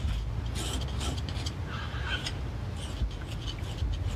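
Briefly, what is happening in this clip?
Steel palette knife scraping and smearing Prussian blue pigment paste across a marble slab, working the powder into linseed oil: a run of irregular scratchy scrapes and light clicks over a steady low rumble.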